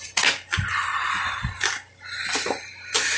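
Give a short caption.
Mail packaging being handled and opened by hand.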